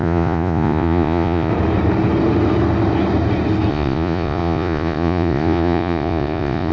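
A pack of dirt-track race cars running together around the oval, their engines blending into a loud, steady sound made of several overlapping pitches.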